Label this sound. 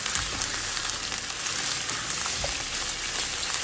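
frying chicken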